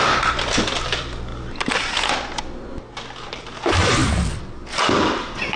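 Several sharp, shot-like blasts and swooshes of a Nerf blaster fight, the loudest about three and a half seconds in, as a hit lands, with a low rumble under parts of it.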